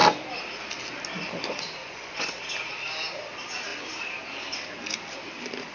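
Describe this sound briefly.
Eating rice by hand from a plate.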